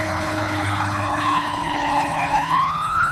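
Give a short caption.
Several fire engines' sirens sounding together as the trucks pass.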